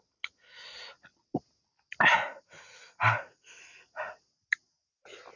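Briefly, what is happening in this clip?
Close-up mouth sounds of a person eating very spicy food by hand: quick hissing breaths, lip smacks and clicks, and a few loud cough-like exhalations.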